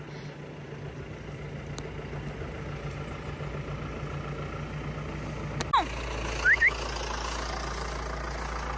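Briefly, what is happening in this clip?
Farm tractor engine idling steadily, gradually getting louder.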